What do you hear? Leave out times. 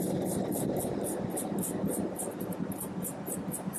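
Small brush scrubbing the stripped end of a coaxial cable, folding the braid back over the sheath.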